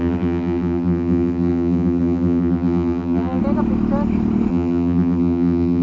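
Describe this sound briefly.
Kawasaki Ninja H2's supercharged inline-four idling steadily at a standstill.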